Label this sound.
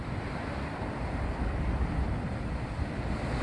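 sea waves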